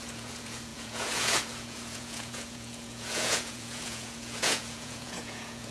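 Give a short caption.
Towels rustling as they are handled, in a few short bursts, over a steady low electrical hum.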